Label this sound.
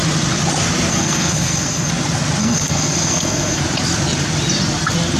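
monkey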